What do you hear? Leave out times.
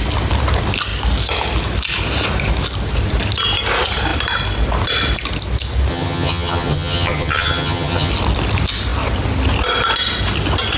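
Close-miked eating of pork bone soup: a metal spoon clinking and scraping in a ceramic bowl, broth slurped and dripping, and chewing, with many small sharp clicks over a steady low hum.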